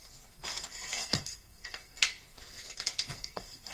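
Handling noise of a hand rummaging in a foam-lined hard case and pulling out a flexible turntable cover sheet: a scraping rustle with sharp clicks at the start, about two seconds in, and a few lighter ones shortly after.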